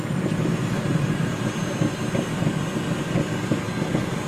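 Steady cabin noise of a Cessna Citation Mustang light jet on the ground, its twin Pratt & Whitney PW615F turbofans running at low power, heard as a low hum and rumble inside the cockpit.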